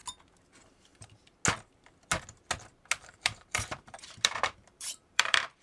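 Cylindrical lithium-ion cells of a Dyson V8 battery pack being pried out of their plastic carrier with a tool. From about one and a half seconds in, a quick run of sharp clicks and clacks, about three a second, as the cells snap loose and knock together.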